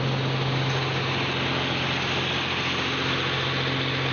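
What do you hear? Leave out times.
Kinnow orange waxing and packing machine running: a steady mechanical drone of its motors, rollers and conveyors, with a strong low hum underneath.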